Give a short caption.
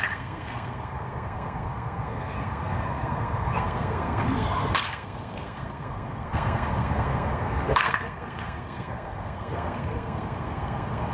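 A baseball bat striking pitched balls.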